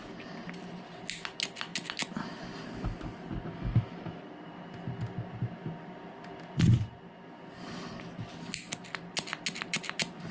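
Spring-loaded desoldering pump (solder sucker) firing once with a sharp snap about six and a half seconds in, as it sucks molten solder off a rail joint. Runs of light clicks and taps of the tools against the track come before and after it.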